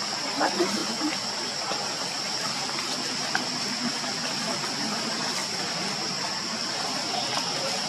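Steady high-pitched drone of insects in the forest, with a few faint short ticks in the first second and one more about three and a half seconds in.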